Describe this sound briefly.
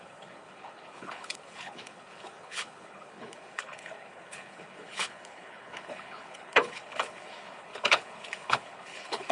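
Irregular clicks and knocks of fishing gear being handled aboard a small boat, over a steady hiss.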